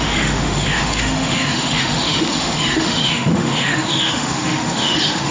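Small birds chirping: short downward chirps repeated about twice a second, over a steady high-pitched insect trill.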